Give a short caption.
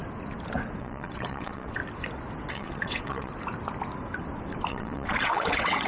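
A small chub splashing at the river's surface as it is reeled in on the line.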